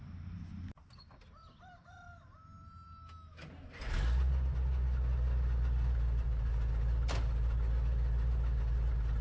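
A rooster crows in the background, then about halfway through the side-loader log truck's engine starts suddenly and settles into a steady, loud idle.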